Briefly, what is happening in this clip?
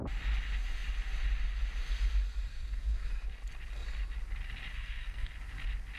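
Wind buffeting the microphone while skiing, with the steady hiss of skis sliding over packed snow.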